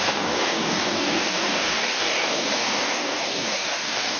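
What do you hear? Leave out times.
High-pressure washer jet spraying water onto a car's painted bodywork: a loud, steady hiss of water striking the metal panels.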